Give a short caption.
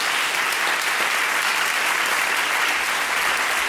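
Large audience applauding steadily, a dense, even clapping that keeps going without a break.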